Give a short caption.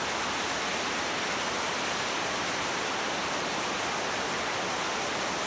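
Steady wind rush over the microphone of a camera on a moving motorcycle, with a faint steady engine tone beneath it.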